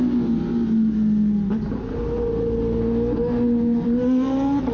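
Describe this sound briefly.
Kawasaki Ninja H2's supercharged inline-four engine, heard from the rider's seat while riding, its pitch rising and falling several times as the throttle opens and closes, over a steady rush of wind noise.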